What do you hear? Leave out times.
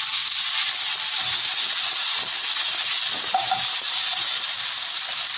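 Chopped onions frying in hot oil in a nonstick kadai: a steady sizzle, with now and then a short tap or scrape as a slotted spatula stirs them.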